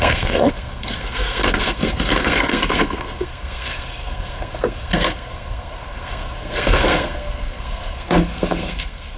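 Plastic containers being handled: a 4-litre plastic jug of gear oil and a plastic pump bottle knocked and rattled about, with a quick run of clicks about one and a half seconds in and one sharp knock late on.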